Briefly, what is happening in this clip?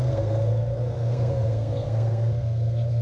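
Side-by-side UTV engine running steadily under way on a dirt trail, a loud low drone.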